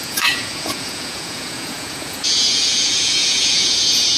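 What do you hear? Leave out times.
A run of sharp, irregular clicks and knocks from hand work, over a steady high insect buzz.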